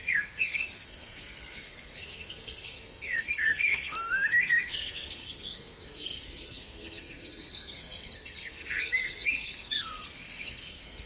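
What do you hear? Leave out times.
Songbirds singing, with quick chirps, short sweeping whistles and rapid trills overlapping in clusters.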